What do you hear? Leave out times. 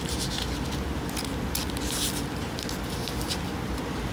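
Origami paper being folded and creased by hand on a table: faint, scattered paper rustles and crisp crackles.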